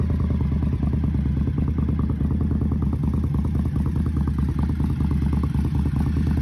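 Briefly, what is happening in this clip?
2021 Indian Scout Bobber Twenty's V-twin engine started.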